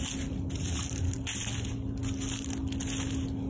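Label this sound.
footsteps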